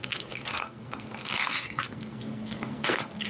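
A 160 latex twisting balloon squeaking and rubbing under the fingers as its nozzle is knotted, in short irregular squeaks and crackles.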